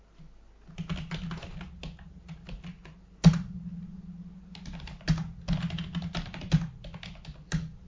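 Typing on a computer keyboard: a quick, irregular run of key clicks, with one louder click about three and a half seconds in.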